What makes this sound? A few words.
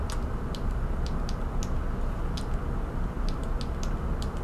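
button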